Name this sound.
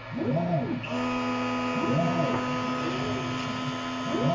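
stepper motor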